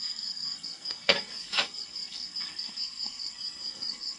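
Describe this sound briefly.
Crickets chirping steadily in a high, pulsing trill.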